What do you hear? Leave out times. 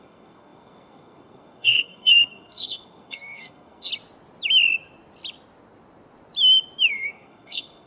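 Birds chirping.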